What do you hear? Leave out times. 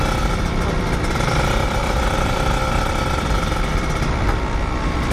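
Sport motorcycle's engine running steadily while riding at an even speed, with a dense low rumble of wind on the microphone.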